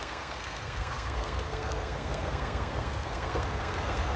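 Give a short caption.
Steady rain falling.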